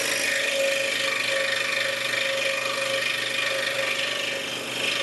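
Scroll saw running with a Flying Dutchman number 7 reverse-tooth blade, cutting slowly through cherry hardwood: a steady motor hum with the blade rasping through the wood. There is a brief dip in loudness near the end.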